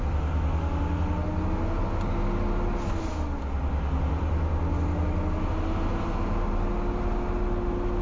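Volvo FH12 truck's straight-six diesel heard from inside the cab while the truck drives, a steady heavy rumble under load. The engine note climbs, dips with a short hiss a little under three and a half seconds in, then climbs again and levels off.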